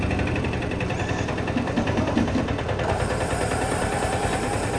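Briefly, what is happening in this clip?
A vehicle engine running with a rapid, even beat.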